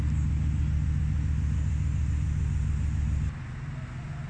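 Car engine idling: a loud, steady low rumble. About three and a half seconds in it drops to a quieter rumble.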